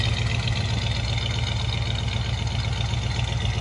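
1967 Chevrolet C10 pickup engine idling steadily, a low, even pulsing from the exhaust.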